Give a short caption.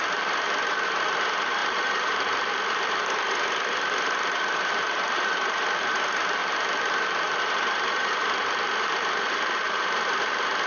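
8mm film projector running: a steady mechanical whir with a constant high whine, unchanging throughout.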